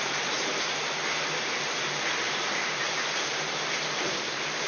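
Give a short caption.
Steady rain pattering on a cruise ship's mostly metal balcony and railing, a dense spatter with a rattling quality, over a low steady hum.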